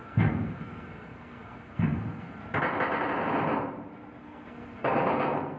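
A ferry's steel bow ramp clanging and scraping against the dock ramp as it is lowered, with the ship heaving in heavy swell: two sharp bangs, then three longer, rougher metal grinding bursts of about a second each. A faint steady whine stops about two seconds in.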